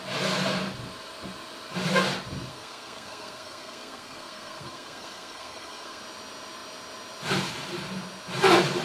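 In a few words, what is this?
hole saw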